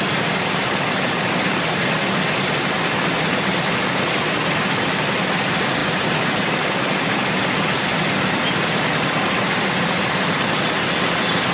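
Steady city-centre road traffic: an even, unbroken hum of engines and tyres with no single vehicle standing out.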